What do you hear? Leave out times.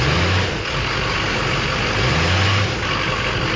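2005 GMC Sierra 2500HD's Duramax turbodiesel V8 being revved in short blips.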